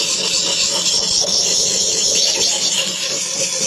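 Steel knife blade ground back and forth on the oiled coarse side of a whetstone, a steady scraping that stops suddenly near the end as the blade comes off the stone. The dulled edge is being re-ground to restore its angle.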